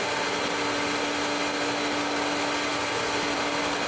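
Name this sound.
drone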